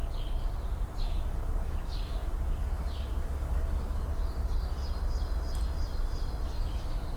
Borschemich, Erkelenz - church bells
church bells at 3pm in Borschemich, a nice village in the west of germany, over 1100 years old. as many others in this area, this village will be destructed soon, eaten by the growing Garzweiler brown coal mining in the east. it's almost abandoned, only a few people left.